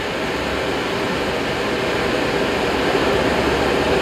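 Steady background hiss with no rocket engine running yet, growing slowly a little louder.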